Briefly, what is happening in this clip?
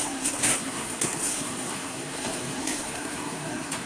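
Flat metal spatula scraping and clinking against a kadai while stirring a thick spiced potato-and-onion masala that sizzles gently in its oil. The oil has separated from the masala.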